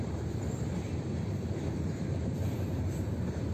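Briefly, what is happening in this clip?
A freight train passing, led by GE ES44AC diesel-electric locomotives.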